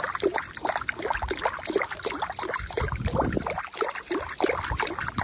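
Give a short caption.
A hand swishing and splashing in shallow, muddy pond water, a steady run of small splashes and drips.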